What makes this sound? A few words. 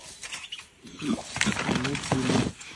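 wild animal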